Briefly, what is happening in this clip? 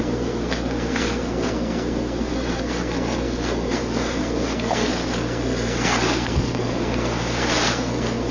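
Steady low ventilation hum in a small room.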